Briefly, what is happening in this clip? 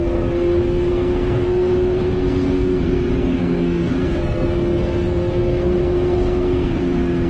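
BMW S1000RR inline-four engine running at highway speed under heavy wind rush on the microphone.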